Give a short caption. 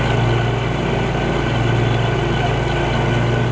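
Scag Cheetah 52 zero-turn riding mower running steadily while cutting grass, a loud, constant engine hum.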